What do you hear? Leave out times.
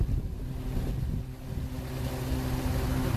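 Gearless paddle-wheel aerator running in a pond: a steady mechanical hum from its direct-drive motor under the constant splashing and rushing of its two impeller wheels churning the water.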